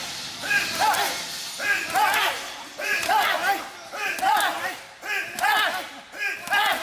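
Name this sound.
punching bag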